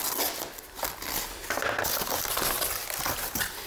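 Scissors snipping through a corrugated cardboard shipping sleeve, with a run of short sharp cuts and the cardboard crinkling and rustling as it is opened.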